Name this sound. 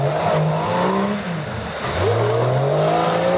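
car engine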